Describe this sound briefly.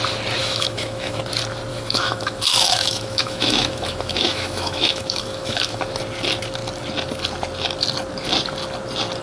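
Close-up crunching and chewing as crispy KFC fried chicken is bitten into and eaten by hand: many short, sharp crunches.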